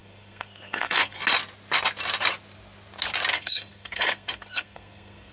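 A metal rear paddock stand being fitted under a motorcycle's swingarm: a run of metallic clanks and rattles in two clusters, loudest about three and a half seconds in.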